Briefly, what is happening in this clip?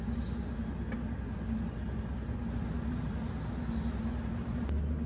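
A motor vehicle engine running steadily at idle.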